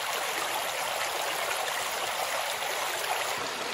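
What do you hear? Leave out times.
Shallow rocky stream running over stones, a steady rush of water.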